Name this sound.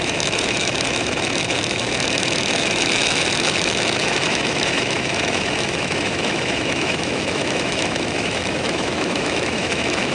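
vehicle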